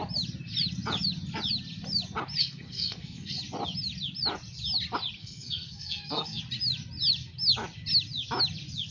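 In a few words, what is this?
bird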